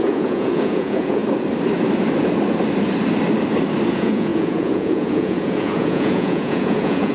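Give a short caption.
Freight train's covered hopper cars rolling past on steel wheels: a steady, continuous noise of wheels on the rails.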